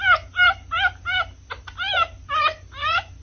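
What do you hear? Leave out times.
Newborn miniature schnauzer puppy squeaking over and over while being syringe-fed.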